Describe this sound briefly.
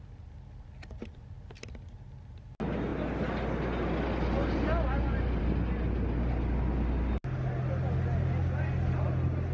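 Water taxi's engine droning with wind and water noise under indistinct voices of other passengers.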